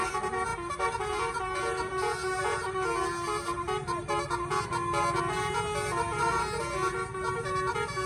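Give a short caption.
Bus telolet horn playing a continuous tune, its notes stepping up and down one after another, over a low vehicle rumble.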